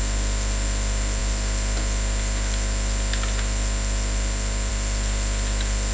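Steady electrical mains hum with an even hiss of static, unchanging throughout.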